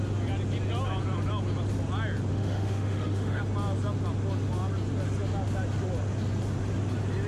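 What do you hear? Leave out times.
Loud steady drone of a small jump plane's engine and propeller heard inside the cabin during the climb.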